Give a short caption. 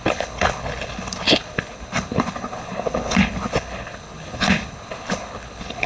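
Hands squishing and stretching slime, giving irregular wet clicks and pops.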